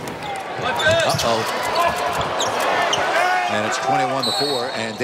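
Live sound of an NBA basketball game: a basketball bouncing on the hardwood court over arena crowd noise, with a broadcast commentator's voice coming up about three and a half seconds in.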